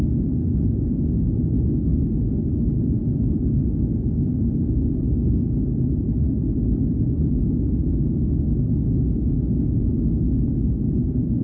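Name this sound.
jet engine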